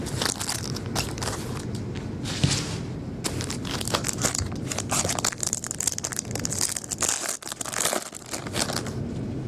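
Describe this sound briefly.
Clear plastic shrink-wrap being torn and crinkled by hand as sealed baseball card packs are unwrapped, a continuous run of crackles and rustles.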